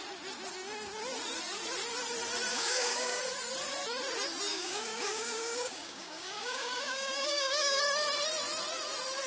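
Nitro engines of 1/8-scale off-road RC buggies racing, with a high buzzing whine that keeps rising and falling as the cars brake and accelerate. About six and a half seconds in, one engine holds a long whine that climbs slowly in pitch.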